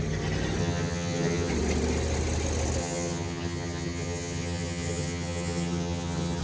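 Heavy dump truck's diesel engine running steadily, easing off a little about halfway through.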